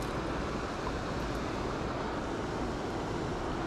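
Steady rush of river water running over a shallow, stony stretch and weir.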